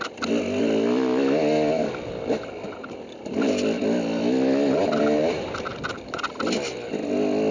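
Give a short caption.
Dirt bike engine revving up and easing off again and again in short surges of throttle as the bike is ridden over rough ground, with scattered knocks and rattles.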